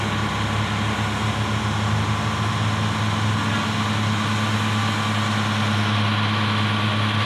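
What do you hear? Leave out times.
Diesel engine of a truck hauling a trailer load of concrete poles, a steady low drone that grows louder as it approaches and passes.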